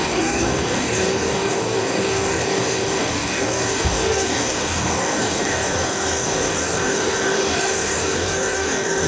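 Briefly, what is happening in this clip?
Spindle of a Sanco SHM 11025R CNC horizontal boring mill spinning up with a rising whine, running steadily at speed.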